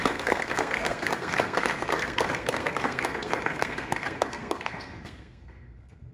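A group of people applauding, with dense, fast hand clapping close by. It starts just after the opening, holds for about five seconds and then dies away.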